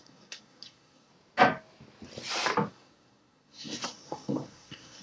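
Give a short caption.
Paper being handled against a wooden board: a few sharp knocks and taps with papery rustling swishes.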